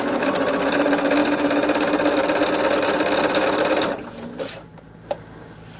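Bernina sewing machine stitching a quarter-inch seam at a steady speed, then stopping abruptly about four seconds in. Two light clicks follow.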